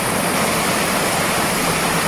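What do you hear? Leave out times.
Small shallow stream pouring over a low cascade of rocks: a steady, even rush and splash of water.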